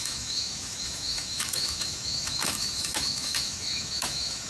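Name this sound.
insects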